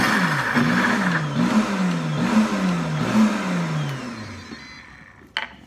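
Pampered Chef Deluxe Cooking Blender pulsing heavy cream and chocolate pudding mix into mousse. The motor starts abruptly and its pitch rises and falls about five times, then winds down and stops about five seconds in. A sharp knock follows near the end.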